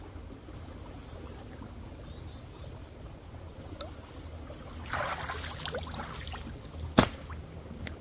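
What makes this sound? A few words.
water splashing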